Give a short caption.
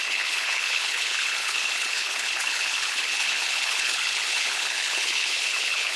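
Small rainforest stream trickling and splashing over rocks, a steady rush of water. A steady high-pitched drone runs over it throughout.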